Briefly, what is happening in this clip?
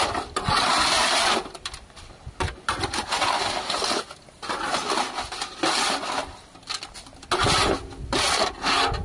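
A steel hand trowel scraping plaster, rasping against the roof surface and in a metal basin in a series of separate strokes with short pauses between them.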